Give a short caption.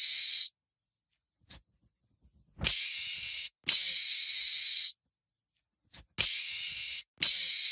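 Meerkat hissing.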